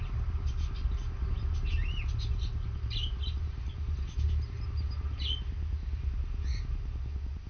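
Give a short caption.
Canaries giving short chirps and call notes, scattered throughout, over a steady low rumble.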